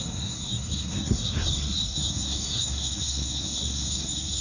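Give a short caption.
A steady chorus of crickets chirping in a fast, even pulse, with a low rumble coming and going underneath and a few faint clicks.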